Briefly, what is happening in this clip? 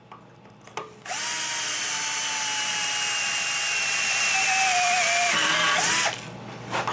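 Cordless battery drill drilling through the drill guide holes of a panel-punch die set into a metal panel, in three runs.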